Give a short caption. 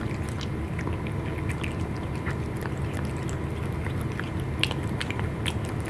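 A cat chewing and licking up small pieces of salmon off a plate: faint, wet mouth sounds with many small scattered clicks.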